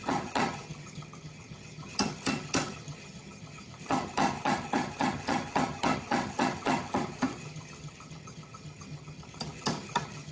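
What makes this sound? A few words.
power hammer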